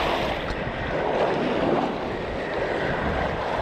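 Small surf waves washing up the sand, with wind noise on the microphone.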